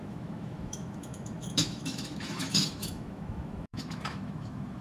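Stainless-steel toy cutlery clinking against small metal toy dishes: a few sharp metallic clinks, the loudest about one and a half and two and a half seconds in.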